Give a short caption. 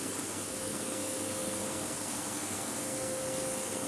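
Steady workshop background noise: an even hiss with a faint steady hum, no distinct events.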